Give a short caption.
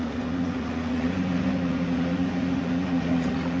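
Diesel engine of a long-reach demolition excavator running steadily close by, its tone shifting a little as the hydraulics work the grab. A few faint knocks come through now and then.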